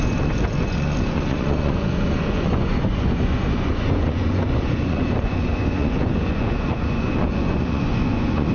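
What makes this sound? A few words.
motorcycle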